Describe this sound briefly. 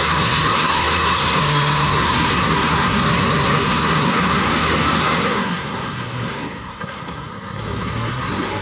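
Kubota M6040SU tractor's diesel engine running steadily under load, driving a Maschio rotary tiller that churns through wet soil with a constant clattering hiss.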